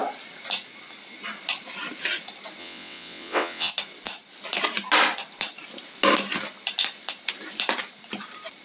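Mustard seeds popping in hot coconut oil in an earthenware pot, with fenugreek seeds in the oil: about a dozen sharp, irregularly spaced pops over a faint sizzle, the sign that the oil is hot enough for the tempering to be done.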